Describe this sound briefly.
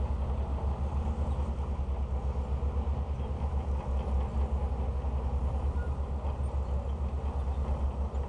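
Shantui crawler bulldozer's diesel engine running steadily under load while it pushes sand, a deep even rumble with the clatter of its steel tracks.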